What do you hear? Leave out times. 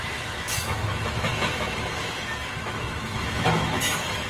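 Train running on the rails: a steady rumble and clatter.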